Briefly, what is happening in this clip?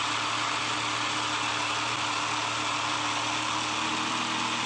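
Motorised LEGO model engine running steadily, its electric motor turning the plastic crankshaft, pistons and timing belt with a constant whirring hum.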